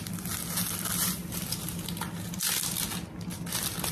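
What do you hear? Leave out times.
Soft crinkling and light clicks of hands and packaging working over a foil pan while dry seasoning is sprinkled and rubbed onto a whole catfish.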